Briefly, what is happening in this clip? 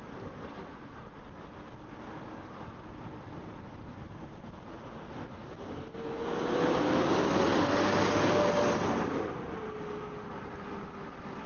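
Steady road and wind noise on a moving bicycle.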